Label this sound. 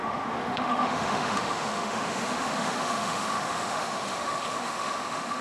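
traffic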